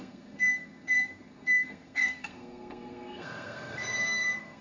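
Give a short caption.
Over-the-range microwave oven: the door shuts with a knock, four short keypad beeps follow as the cooking time is entered, and the oven starts with a steady hum.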